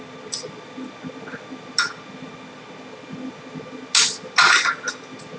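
Changing the router bit in a CNC router's spindle collet: scattered light metal clicks, then two sharp clinks a little over halfway through and a few smaller clicks after, over a faint steady hum.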